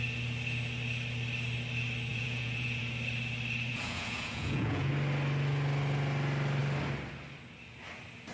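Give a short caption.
Concrete block production line machinery running with a steady electric and hydraulic hum.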